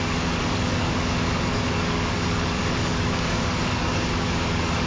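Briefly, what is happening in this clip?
Single-engine light airplane's piston engine and propeller droning steadily in cruise, heard inside the cabin.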